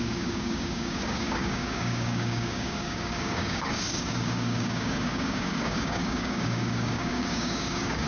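Putzmeister P730 trailer concrete pump running under load, pumping through 4-inch hose. Its engine hums steadily and swells in a regular cycle about every two and a half seconds, with a sharp clank at each stroke changeover. Two short hisses come through, about three and a half and seven and a half seconds in.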